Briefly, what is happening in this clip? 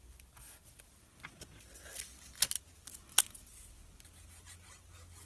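Paper crafting at a work surface: cardstock pieces being handled, glued and pressed down, with a liquid glue bottle in use.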